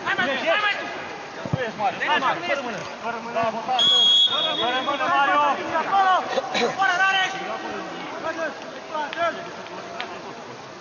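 Players and spectators calling out across a football pitch, with voices throughout and a short, steady whistle blast just before four seconds in.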